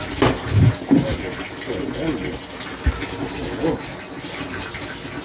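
Dry ground feed ration poured from a plastic jug onto silage in a feed trough, a faint soft rustling pour, with one sharp click near the start.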